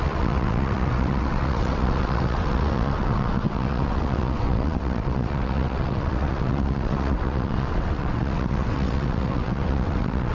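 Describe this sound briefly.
Steady road and wind noise of a car driving at motorway speed, with wind rushing over the microphone.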